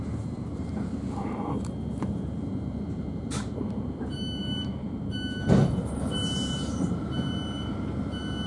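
Thameslink Class 700 electric train standing at a platform with a steady low rumble. About halfway through, a run of five evenly spaced door beeps starts, about one a second. Just after the second beep there is a sharp thud and a short hiss of air as the doors open.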